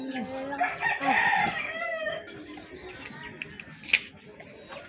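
A rooster crows once, starting about half a second in and lasting about a second and a half. A sharp click follows a little after three and a half seconds in.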